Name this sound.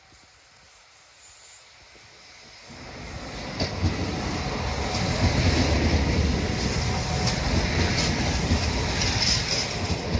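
train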